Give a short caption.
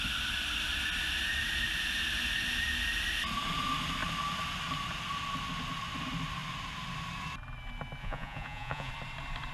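Wind rushing over the microphone of a hang glider in flight, with a thin steady tone that slowly rises in pitch. After a cut, wind on the ground is broken by a run of loud knocks and thumps as the glider is handled.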